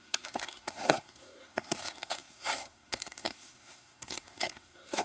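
Shovel blade digging into soil: a quick, irregular series of scrapes and sharp chopping strikes.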